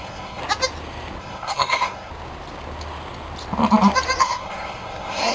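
Goats bleating in short calls: one a little under half a second in, another about one and a half seconds in, then a louder string of calls about three and a half seconds in and a fainter call near the end.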